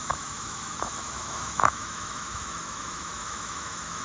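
Pressure-washer jets spraying water onto a car's bodywork: a steady hiss, broken by a few short clicks in the first two seconds.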